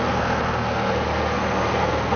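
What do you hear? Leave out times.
Tractor diesel engine running steadily with a steady whine over it, powering a Foster D2 backhoe.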